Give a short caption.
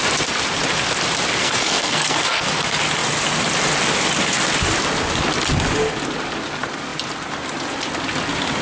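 Heavy rain pouring steadily during a thunderstorm, heard through an open door.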